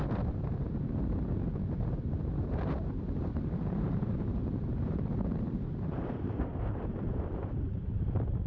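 Strong wind buffeting on the microphone over a dual-sport motorcycle's engine running at steady speed on a gravel road.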